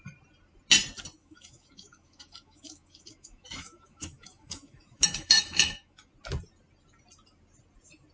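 Chopsticks and a fork clicking and clinking against plates while eating. The clicks are irregular, with a louder clatter about a second in and a quick cluster of clinks around five seconds in.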